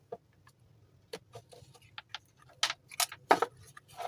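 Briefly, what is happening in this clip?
A few light clicks and knocks of handling.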